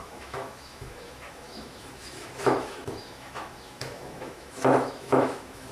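Kitchen knife cutting a tomato on a cutting board, the blade knocking the board with each cut: a few scattered cuts at first, then steady cuts about two a second near the end.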